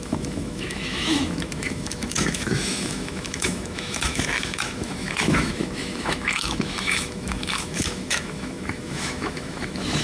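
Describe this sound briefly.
Close-miked chewing of a spoonful of rice burger, with many short, irregular wet clicks and smacks from the mouth.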